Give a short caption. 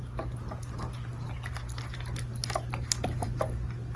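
A cat eating dry kibble mixed with a lickable Churu treat from a ceramic bowl.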